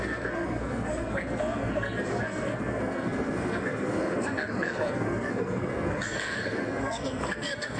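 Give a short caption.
Indistinct voices from a council chamber over a steady low rumble and hiss, as picked up by a recording made off a screen.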